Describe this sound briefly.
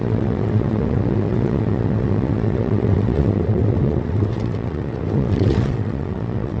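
Steady drone of engine and tyres heard from inside a Toyota car cruising at highway speed.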